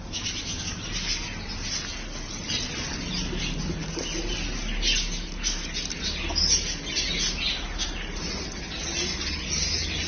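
Water from a plastic watering can spattering softly and steadily onto soil and plant leaves.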